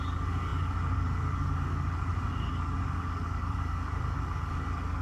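Steady low hum and rumble of background noise with a faint hiss, even throughout, with no distinct knocks or tool sounds.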